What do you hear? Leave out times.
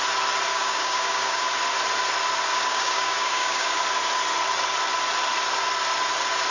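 Inside tool post grinder running at speed, its wheel grinding the jaws of a spinning three-jaw lathe chuck to true them: a steady high whine over a hiss.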